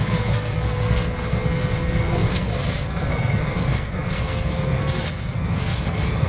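Cabin noise of a Joetsu Shinkansen Max Toki bullet train running at speed: a steady low rumble with a flickering rush of air and a faint steady whine.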